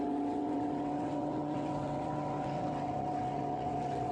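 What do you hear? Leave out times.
Outboard motor of a coaching launch running steadily at cruising speed.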